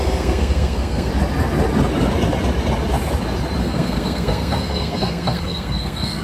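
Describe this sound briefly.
MBTA commuter train led by an HSP-46 diesel-electric locomotive arriving at about 16 mph.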